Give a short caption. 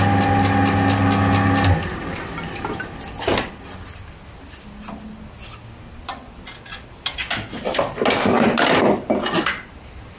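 Wood lathe running with a steady hum while a cloth polishes the spinning wooden piece.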